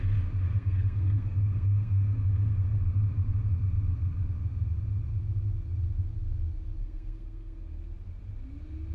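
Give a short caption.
A 2008 Audi A5 3.2 driving slowly, heard from a camera mounted low on its flank: a steady low rumble of road and wind noise, with the V6 engine note rising and falling several times as the car speeds up and slows.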